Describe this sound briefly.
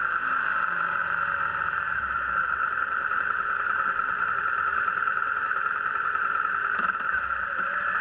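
BMW R1200GS boxer-twin motorcycle engine running on the move, heard from a camera mounted beside its pannier, with steady wind and road noise over it. The engine pitch slowly rises and falls as the revs change.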